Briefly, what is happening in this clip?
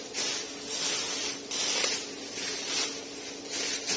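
Black plastic bubble-wrap sheeting rustling and crinkling in irregular bursts as it is handled and pressed around a wrapped package.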